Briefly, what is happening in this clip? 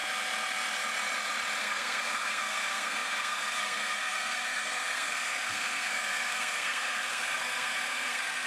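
Harbor Freight 7x12 mini lathe running steadily, its motor and gear-driven spindle giving a continuous mechanical whine.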